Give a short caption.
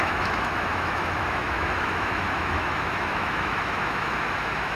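Steady rushing noise of river water at the dam.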